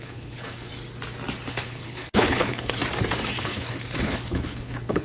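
Cardboard box and packaging being opened and handled: scattered rustles and light knocks of the flaps and inserts, louder after a brief break about two seconds in, over a steady low hum.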